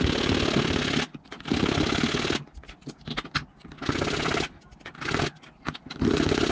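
A hand file rasping along the rough broken edge of a piece of copper-clad circuit board, in a series of strokes up to about a second long with short pauses between, evening out the edge after the board was snapped.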